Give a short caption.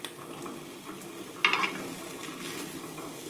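Egg sizzling steadily in an oiled rectangular omelette pan.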